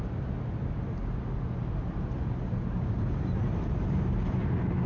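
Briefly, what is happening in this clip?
Steady low mechanical rumble of distant engines.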